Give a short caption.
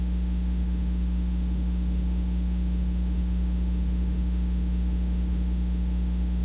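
Steady low electrical hum with a faint hiss, the noise floor of a silent film transfer.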